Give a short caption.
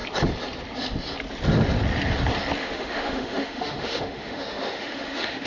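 Wind buffeting the microphone and tyres rolling on a dirt trail as a BMC Twostroke AL hardtail mountain bike is ridden, with short rattles and several thumps over bumps.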